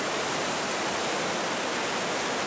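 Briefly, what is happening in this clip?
The Rhine Falls, a massive river waterfall, pouring and crashing in a loud, steady, unbroken rush of water.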